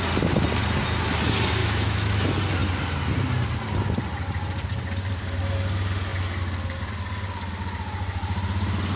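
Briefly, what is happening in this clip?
Small auto-rickshaw (tuk-tuk) engine running steadily as it drives, heard from inside the open passenger cab along with road and wind noise.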